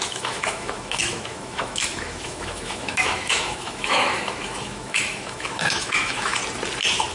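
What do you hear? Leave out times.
A person eating a bowl of instant noodles and pork belly: utensils clicking irregularly against the bowl, between chewing.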